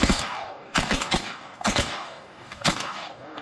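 A rapid volley of shotgun shots from several hunters firing at once at a duck, about nine sharp reports in quick clusters over three seconds.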